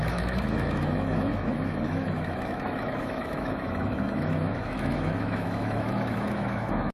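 Engine of an old crawler bulldozer working hard under a heavy pulling load, its pitch rising and falling. The sound breaks off for an instant near the end, then engine noise carries on.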